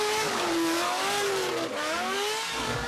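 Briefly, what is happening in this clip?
Mazda RX-7 drift car's 5.7-litre Chevy LS V8.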